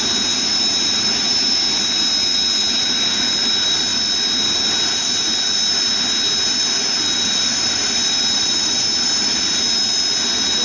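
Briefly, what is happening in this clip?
Kawasaki T-4 jet trainers' twin turbofan engines idling together on the ramp: a loud, steady rush with several high, level whining tones.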